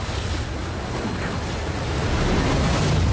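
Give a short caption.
Wind gusting.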